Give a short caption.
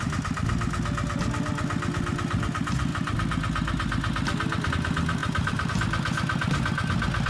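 Single-cylinder diesel engine of a two-wheel walking tractor running steadily, its rapid firing beats even throughout.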